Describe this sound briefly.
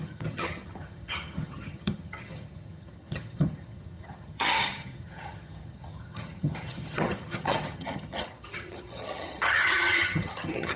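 Chef's knife slicing yellow pickled radish into strips on a plastic cutting board: a few scattered knocks of the blade meeting the board.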